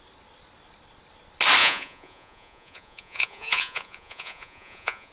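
PCP air rifle firing a single sharp shot, followed a couple of seconds later by a few lighter clicks and knocks. Crickets chirp steadily and faintly in the background.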